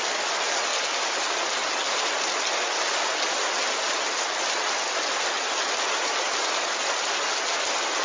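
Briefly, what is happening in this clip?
Steady rainfall, an even hiss of many drops with no breaks or changes.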